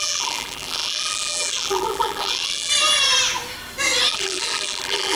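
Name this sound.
baby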